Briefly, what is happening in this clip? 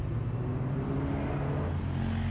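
Motorcycle engine, the BMW S1000RR's inline-four, heard from on board while riding, its revs climbing and dropping several times as it accelerates and shifts.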